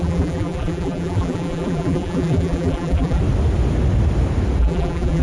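Steady noise of sea surf washing over a rocky shore, with wind buffeting the phone's microphone in a low, uneven rumble. The sound drops abruptly at the end.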